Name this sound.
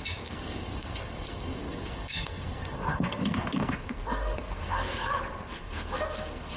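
dog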